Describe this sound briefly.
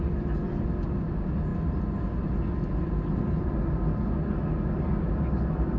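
Airbus A319 jet engines and cabin air running, heard from inside the cabin: a steady loud hum with several held tones.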